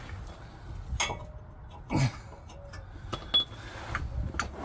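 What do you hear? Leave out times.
Scattered metallic clinks and knocks from a steel lower control arm being worked into place on a van's front suspension, a few of them ringing briefly.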